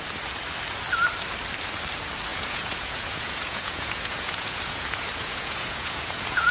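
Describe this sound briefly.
Steady rain with many small drop ticks.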